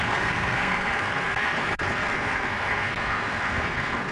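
Audience applauding steadily: a dense clapping of many hands.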